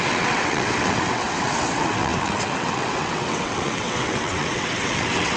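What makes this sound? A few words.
surf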